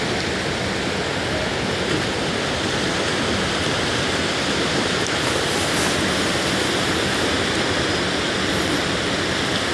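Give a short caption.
Steady wash of small river waves lapping at the shore.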